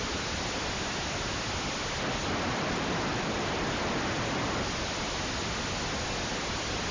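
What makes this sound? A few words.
static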